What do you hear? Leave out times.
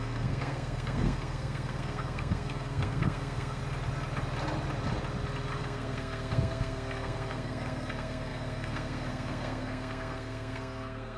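Terex Demag mobile crane's diesel engine running steadily while it holds a suspended steam locomotive, with a few sharp metallic knocks.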